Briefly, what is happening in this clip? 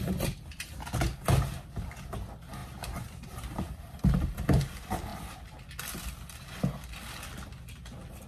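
A large cardboard box being shifted and handled: irregular thumps, knocks and cardboard scraping.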